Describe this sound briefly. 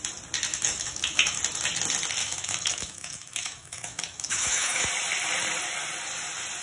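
Seeds crackling and popping in hot oil in a kadai.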